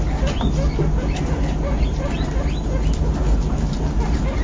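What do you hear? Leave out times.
A rabbit and guinea pigs munching leafy greens: faint scattered crunches and leaf rustles over a steady low hum.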